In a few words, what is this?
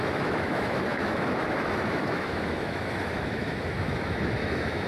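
ocean surf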